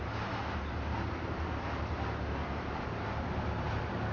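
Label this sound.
engine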